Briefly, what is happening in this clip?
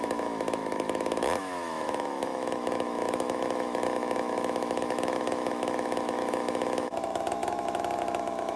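McCulloch 797 chainsaw's big two-stroke engine running at a steady idle shortly after starting, its note shifting a couple of times.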